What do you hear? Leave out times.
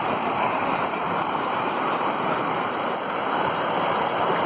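Steady rushing of fast-flowing muddy floodwater, an even roar of water with no pauses.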